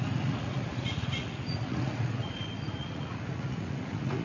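Street traffic with a motorcycle engine running close by: a steady low hum.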